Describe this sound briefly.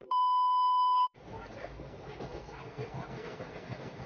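Train sounds with a few knocks and a short pitched tone.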